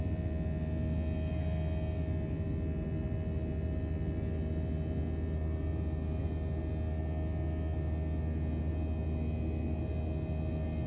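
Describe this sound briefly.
Steady drone of an airliner's jet engines heard inside the passenger cabin during the climb after take-off: a deep hum with a few steady tones above it.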